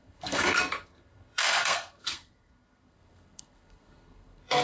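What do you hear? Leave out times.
Metal cookware clanking as a pressure cooker and a steel pot are handled and set down on a stone countertop.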